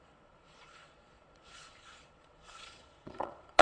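Hands pressing and rubbing double-sided tape onto the edge of a vinyl banner, giving a few soft swishes. Near the end come several sharp knocks on the table as a hand roller is picked up and put to the banner.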